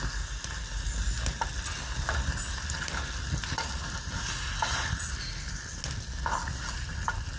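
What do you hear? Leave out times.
Stew sizzling in a metal mess tin over a wood fire while a wooden spoon stirs it, with sharp clicks now and then.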